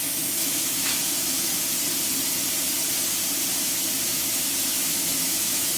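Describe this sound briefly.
Minced beef, carrot and bean sprouts sizzling in a frying pan on a gas flame while being stirred and tossed with a spatula.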